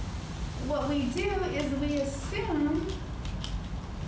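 A voice talking indistinctly from about a second in to past the three-second mark, over a steady low room hum.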